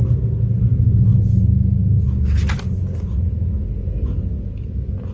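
Photocards being handled by hand: faint card rustles and clicks, with one brief louder rustle about two and a half seconds in, over a steady low hum.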